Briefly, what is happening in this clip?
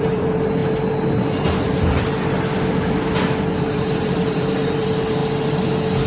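Plastic sheet extrusion line running: a steady machine noise with a constant hum.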